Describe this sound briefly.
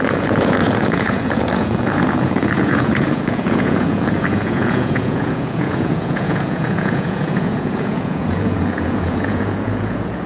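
Alstom Citadis 302 tram running along street track.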